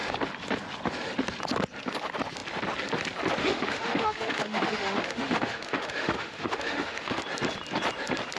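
A runner's footsteps on a wet gravel and dirt trail: quick, steady strides, with voices mixed in.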